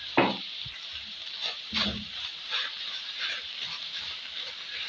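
Spring onions sizzling in a frying pan with a steady hiss while a spoon stirs and scrapes them, with a couple of sharp knocks at the start.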